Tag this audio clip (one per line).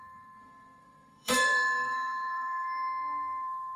Armour
Blacksmith
Blade
Chopping
Cut
Cutlery
Ding
Draw
Drop
Fantasy
Fight
Floor
Hit
Kitchen
Knife
Knight
Knives
Medieval
Metal
Rip
Scrape
Sharpen
Sharpening
Slash
Stab
Sword
Swords
Swordsman
Twang
Weapon